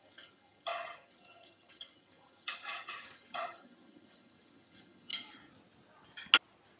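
Metal tongs clinking against a nonstick frying pan and a ceramic plate as fried eggplant slices are lifted out and set down: a series of short, ringing clinks, with one sharp clink near the end.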